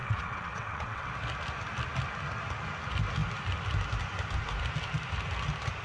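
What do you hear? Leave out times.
OO gauge model HST train running on layout track: a steady rumble from the wheels and drive, with many small clicks as it crosses rail joints and points.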